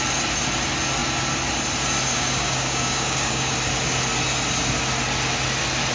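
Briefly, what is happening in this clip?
Sawmill machine running steadily, its motor giving an even drone with a constant low hum and no cuts or changes.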